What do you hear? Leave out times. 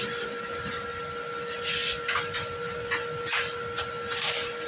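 A steady faint electrical whine on two pitches, with scattered short rustles and clatters of someone rummaging for a ruler.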